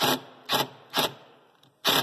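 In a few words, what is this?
cordless driver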